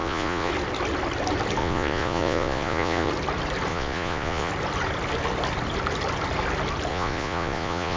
吉安溪, Ji'an Township - Stream
Stream, Drainage channel, Traffic Sound
Zoom H2n MS+XY